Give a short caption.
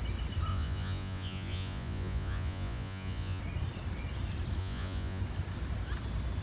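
Steady high-pitched chorus of insects.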